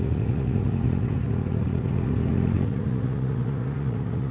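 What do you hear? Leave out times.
1989 Honda CRX Si's 1.6-litre four-cylinder engine running as the car pulls in.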